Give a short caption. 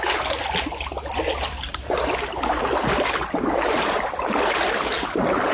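Footsteps sloshing and crunching through a shallow creek bed in an uneven walking rhythm, with water trickling and splashing around them. A low rumble from handling the camera sits underneath.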